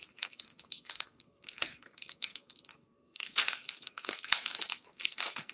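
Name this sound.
card pack wrapper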